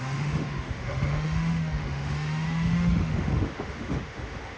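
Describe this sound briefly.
A vehicle engine revving.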